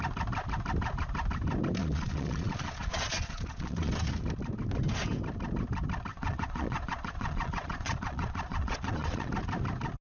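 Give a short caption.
Fritz Clemens dry washer running: a steady, fast mechanical chatter. Louder rattles come a few times as gravel and dirt are shovelled onto its screen.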